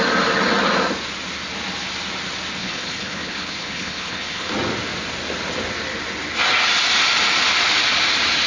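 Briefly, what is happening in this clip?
Rebuilt Bulleid Battle of Britain class 4-6-2 steam locomotive No. 34053 hissing steam.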